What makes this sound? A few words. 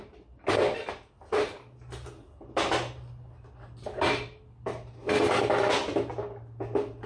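plastic parts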